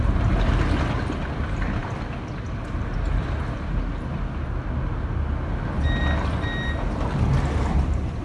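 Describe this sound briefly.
Hurricane wind and driving rain buffeting a building: a steady, deep rushing noise that swells and eases with the gusts.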